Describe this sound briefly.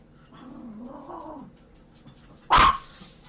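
Chihuahua barking.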